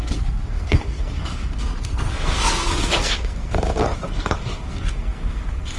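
Utility knife slitting a corrugated cardboard box open, a rasping cut along the box edge, with cardboard creaking as the flap is pulled back and a sharp click about a second in.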